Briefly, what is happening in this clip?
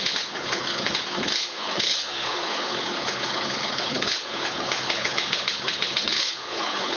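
KTM 85 SX single-cylinder two-stroke dirt bike engine being kick-started.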